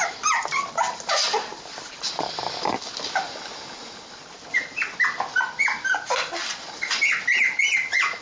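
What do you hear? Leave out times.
A litter of cocker spaniel puppies squeaking and whimpering in many short, high-pitched overlapping calls.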